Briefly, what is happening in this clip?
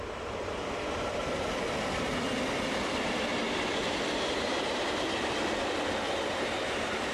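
Heavy iron-ore freight train of loaded hopper wagons passing at speed.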